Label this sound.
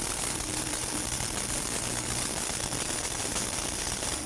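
arc welder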